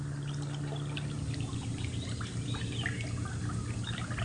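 Water trickling and lapping in small splashes over a steady low hum.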